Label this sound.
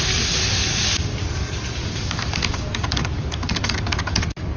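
frying food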